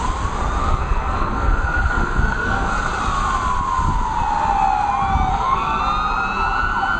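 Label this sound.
siren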